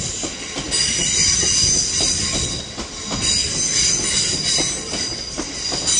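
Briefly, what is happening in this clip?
Electric multiple-unit passenger train moving through station pointwork, its wheels squealing in high, wavering tones amid clicking and rumble over rail joints.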